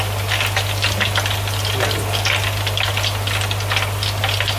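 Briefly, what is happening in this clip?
Hot cooking oil in a pot sizzling and crackling with dense little pops as a freshly fried whole chicken drains just above it. A steady low hum runs underneath.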